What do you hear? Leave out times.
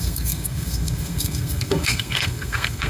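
Hard plastic parts of a transforming robot action figure clicking and rubbing as they are handled and pegged together.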